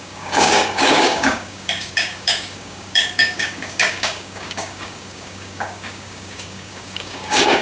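Eating from a ceramic bowl with chopsticks: a string of light clicks of the chopsticks against the bowl. There is a longer noisy slurp about half a second in, and another near the end as the bowl is tipped to the mouth.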